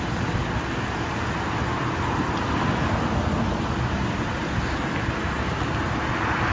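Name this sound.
road traffic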